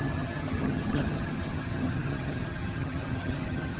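Paris Métro line 5 train running, heard from inside the carriage: a steady rumble of wheels on rail with a faint high whine that drifts slightly lower.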